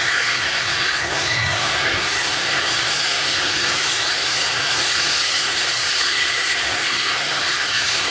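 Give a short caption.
Handheld gas torch burning with a steady hissing rush as its flame heats a mower engine's flywheel hub, to free the flywheel from the crankshaft under a puller.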